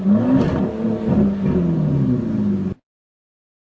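Car engine revving, its pitch rising and falling several times, then cutting off suddenly about three seconds in.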